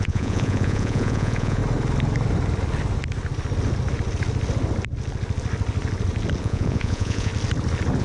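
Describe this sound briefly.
Motorcycle engine running steadily at trail speed, heard from on the bike, with wind buffeting the microphone and scattered clicks and crunches from the tyres on loose stones and wet gravel.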